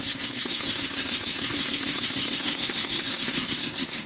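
Stuart model beam engine running on compressed air: a fast, even beat of exhaust puffs. It runs, but its valve timing is well out after the slide valve was dismantled and reassembled.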